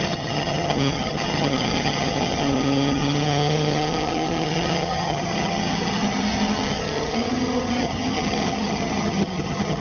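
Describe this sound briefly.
Race pickup truck's engine at racing speed, heard from inside the cab over road and wind noise.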